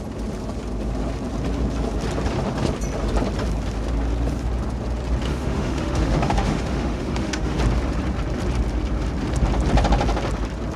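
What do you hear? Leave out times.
Cabin noise of a Kia 4x4 driving over a rocky gravel road: a steady low rumble of tyres and suspension under the engine.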